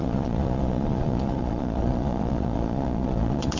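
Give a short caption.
Steady low hum of a car idling, heard inside the cabin.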